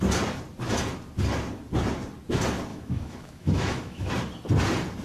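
Footsteps on an old wooden floor: heavy thuds about twice a second at a steady walking pace, each with a short ringing tail from the boards.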